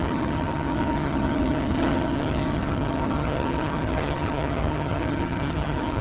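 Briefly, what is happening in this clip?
The four jet engines of a Boeing 747-400 running at low taxi power: a steady rushing noise with several held whining tones.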